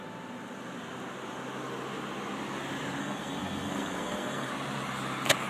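A car driving up the street, its road noise growing steadily louder as it approaches. A single sharp click about five and a half seconds in.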